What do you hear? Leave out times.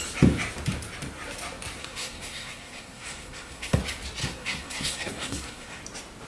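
Four-week-old golden retriever puppies panting and scuffling as they play, with scattered clicks and a few soft thumps.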